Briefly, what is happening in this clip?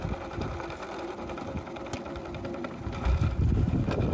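Homemade steel soil sieve being shaken, its wire mesh screen rattling steadily as soil is sifted through it and clods are left on top.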